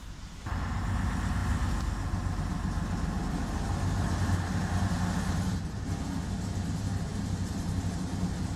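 Leyland PD2 double-decker bus's diesel engine running under way, heard from inside the upper deck. About half a second in it gets suddenly louder, with a higher drone added over the low engine note; this eases off about five and a half seconds in.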